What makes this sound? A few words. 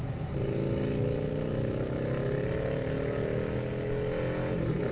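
motorcycle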